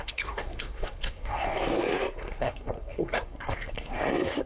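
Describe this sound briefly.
Close-miked eating of enoki mushrooms from spicy broth: steady wet chewing full of small sharp clicks and crunches, broken by a few longer, louder slurps.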